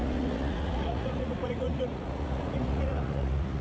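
Wind buffeting a handlebar-mounted GoPro's microphone while riding a bicycle on a road, mixed with the steady noise of road traffic.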